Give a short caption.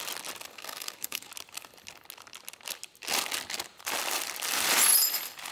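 Plastic bags of bolts and hardware being handled.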